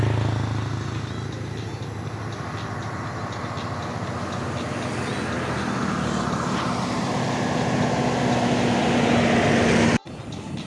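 Motor vehicle engine and road noise: one passes close at the start and fades, then the engine sound grows steadily louder until it cuts off suddenly about ten seconds in.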